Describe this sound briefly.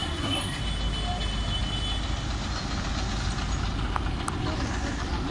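Buses running past on a rain-soaked road: engine rumble and tyre hiss over steady rain.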